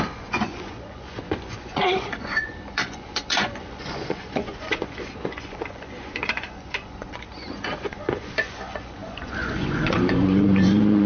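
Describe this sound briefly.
Clinks and knocks of a glass coffee-grinder jar and an insulated steel water bottle being handled, its cap being opened.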